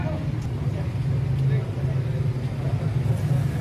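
Outdoor ambience: a steady low rumble under faint, indistinct voices of people talking.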